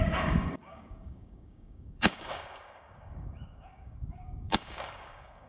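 Beagles baying loudly for the first second, then two sharp handgun shots about two and a half seconds apart, each with a short ringing tail: a revolver being fired at a rabbit.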